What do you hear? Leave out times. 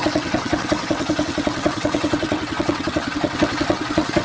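Stationary engine running with a steady pulsing beat, driving a sawmill circular saw by belt while the blade rips a mahogany board.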